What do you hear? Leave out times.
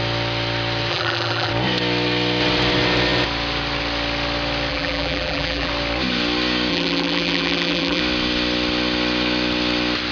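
Pressure washer's engine running steadily under the hiss of the high-pressure spray, its pitch shifting abruptly several times.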